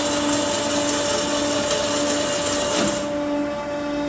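FE 332 CNC metal-cutting band saw running under power, a steady motor hum with a constant whine. A loud hiss over it drops away about three seconds in while the hum carries on.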